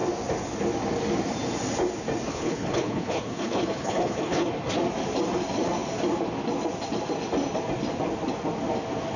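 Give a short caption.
Tokyu Deya inspection electric train running past on the rails.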